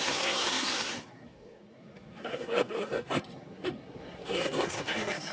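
Car tyre rolling over a heap of prawn crackers, a loud, dense crunching that stops about a second in. About a second later comes a run of sharp crackles and snaps in two bursts.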